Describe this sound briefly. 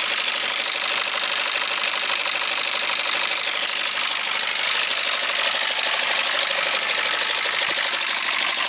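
Nissan ZD30 3.0-litre four-cylinder turbo diesel idling steadily, heard with the bonnet up.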